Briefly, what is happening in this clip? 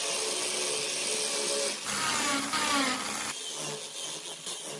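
Electric drill clamped as a small wood lathe, running while a hand chisel cuts into a spinning wooden disc. The sound changes abruptly several times where the footage is cut.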